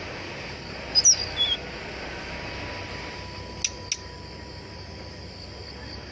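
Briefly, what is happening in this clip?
Brown-chested jungle flycatcher calling.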